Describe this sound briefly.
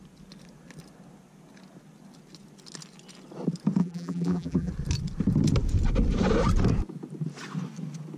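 Handling noise on a fishing kayak.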